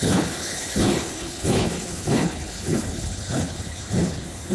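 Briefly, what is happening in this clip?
BR Standard Class 7 Pacific No. 70000 Britannia's two-cylinder exhaust chuffing as it pulls away.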